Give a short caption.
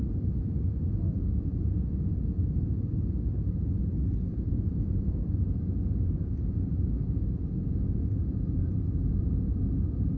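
Airbus A320neo landing rollout heard from inside the cabin: a steady, heavy low rumble from the wheels on the runway and the Pratt & Whitney geared turbofan engines, with a faint steady hum above it.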